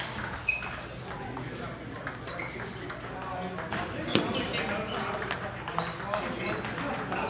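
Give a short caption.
Celluloid-type table tennis balls clicking off paddles and the tabletop in quick rallies, many short irregular clicks throughout, over background chatter.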